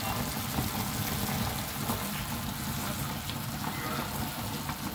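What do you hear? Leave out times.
Chicken pieces boiling in a stainless steel pot of water, a steady, quiet bubbling.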